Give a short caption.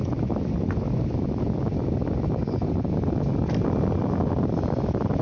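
Steady low rumbling background noise, with a few faint ticks.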